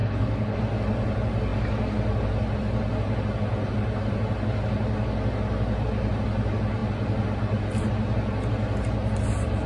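Steady low machine hum with a constant low drone, from a Heidi Swapp Minc heated roller machine drawing a carrier sheet through its rollers, over the steady whir of a room air conditioner.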